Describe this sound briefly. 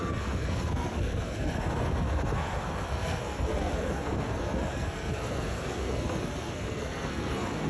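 Wind noise on the microphone over choppy inlet water, with a passing motor yacht's engines running underneath.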